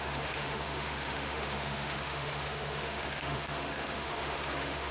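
Plastic fish-shipping bags crinkling and crackling as they are handled, with a couple of sharper crackles about three and a half seconds in, over a steady background hum.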